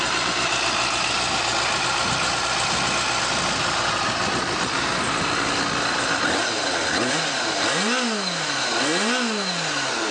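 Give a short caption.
2008 Yamaha FZ6's fuel-injected 600cc inline-four idling through its under-tail exhaust just after a button start.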